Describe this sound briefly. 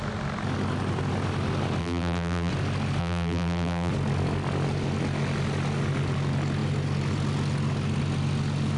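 A Hawker Hurricane Mk.I's Rolls-Royce Merlin III V12 engine running at low power as the fighter rolls and taxis on the ground, a steady deep propeller drone.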